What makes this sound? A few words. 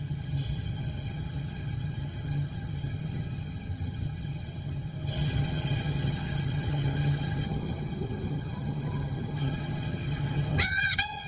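rubber duck toy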